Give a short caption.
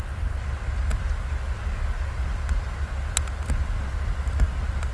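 Heavy diesel machinery running at idle: a steady low rumble, with a few faint knocks over it.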